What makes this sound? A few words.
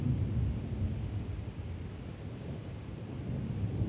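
thunderstorm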